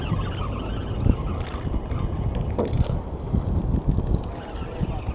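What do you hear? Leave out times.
Sea wind buffeting the microphone in a steady low rush, with faint voices in the background and a few sharp knocks.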